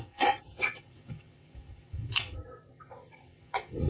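A few isolated sharp clicks, about a second or more apart, from circuit boards and test probes being handled on the repair bench, with quiet between them.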